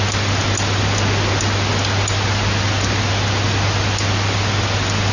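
A cut-open Cherry MX Blue keyboard switch, cap off, clicking faintly several times at uneven intervals as its stem is pressed; each click is the white click jacket snapping down.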